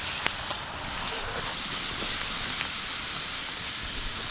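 Ground venison sizzling in a cast-iron skillet over a campfire: a steady hiss that grows louder about one and a half seconds in, with a few faint pops.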